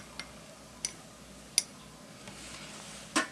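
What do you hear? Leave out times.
A scattering of light clicks and taps from art supplies being handled on a tabletop.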